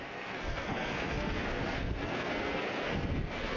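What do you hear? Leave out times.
Ocean surf washing up the beach, with wind buffeting the microphone.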